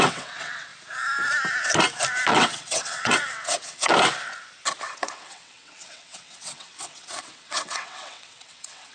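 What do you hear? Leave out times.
Heavy cleaver chopping raw beef ribs through the bone onto a round wooden chopping board.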